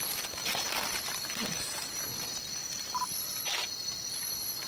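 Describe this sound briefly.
Night insects keep up a steady high-pitched trill.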